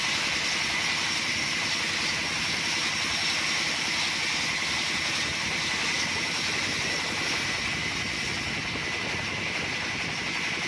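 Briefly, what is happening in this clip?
Large vertical band saw running steadily with a steady high whine as a log is fed through it, the blade ripping along the length of the log.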